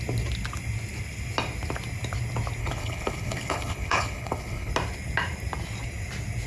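Wooden spoon stirring lemon and starch lokum mixture through boiling sugar syrup in a coated pan: a faint bubbling with scattered sharp ticks and pops as the spoon knocks the pan.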